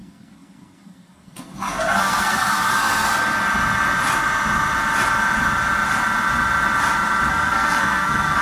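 Kondia B-1050 vertical machining center running under power: about one and a half seconds in, a whine made of several high tones rises quickly, holds steady, and starts to glide down at the very end, typical of a motor-driven drive speeding up, running and slowing. A faint low hum comes before it.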